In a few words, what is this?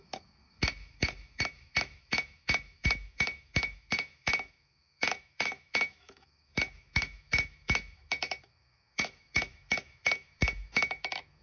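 hammer on anvil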